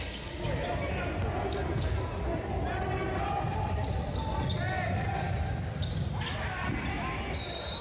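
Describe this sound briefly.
Indoor basketball gym ambience: a basketball bouncing on the hardwood court and voices echoing around a large hall, with a few short high-pitched squeaks.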